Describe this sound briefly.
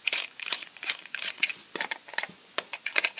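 Small screwdriver scraping and clicking against a plastic plug-in case and its paper sticker, digging for a screw hidden under the label: irregular small clicks and crinkly scratches.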